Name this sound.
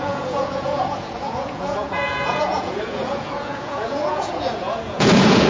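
controlled explosion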